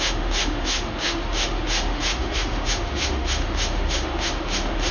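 Bristle shoe brush scrubbing a shoe in quick, even back-and-forth strokes, about three a second, each stroke a short hiss, over a steady low rumble.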